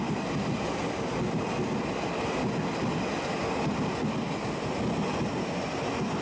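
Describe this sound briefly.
TRA Puyuma Express (TEMU2000 tilting electric multiple unit) running past close by.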